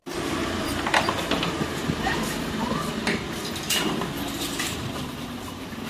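Metal grille security door being unlatched and swung open, with a few sharp latch clicks and creaks over steady background noise.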